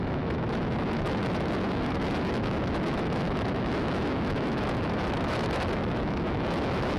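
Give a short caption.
Strong wind buffeting the camera's microphone: a loud, steady rush of noise.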